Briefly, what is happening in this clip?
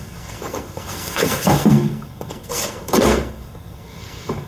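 Cardboard shipping box being handled and worked open: a run of about seven sharp cardboard knocks and scrapes.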